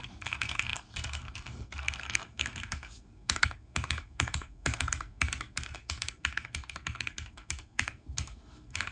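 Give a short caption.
Clacky typing on a Tofu65 mechanical keyboard: lubed Gateron milky yellow linear switches on an aluminium plate in an acrylic case, with HK Gaming 9009 keycaps. Rapid runs of keystrokes with a few short pauses.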